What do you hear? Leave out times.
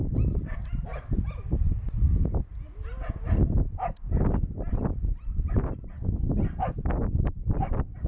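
A dog barking over and over, the short barks following each other in quick succession, over a steady low rumble.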